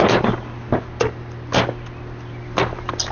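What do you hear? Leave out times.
A dozen or so sharp knocks and clacks at irregular intervals over a low steady hum.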